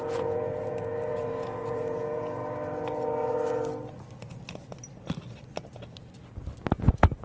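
A steady pitched drone for about four seconds, then a run of sharp metal clicks and taps as tools and parts are handled on a GY6 scooter engine's piston and connecting rod.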